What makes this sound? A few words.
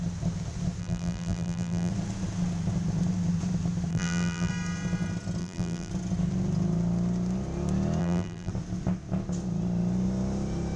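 tuk tuk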